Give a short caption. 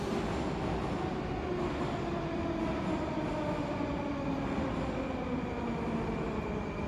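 Moscow Metro train braking into the station.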